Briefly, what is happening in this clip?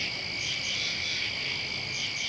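Frogs calling in chorus.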